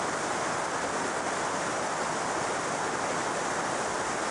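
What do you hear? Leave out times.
Mountain stream cascading over boulders close by: a loud, steady rush of white water.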